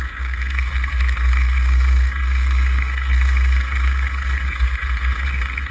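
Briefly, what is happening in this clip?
Cessna 140's air-cooled flat-four engine and propeller running at taxi power, heard from a camera mounted outside the aircraft, with heavy low rumble from prop blast on the microphone.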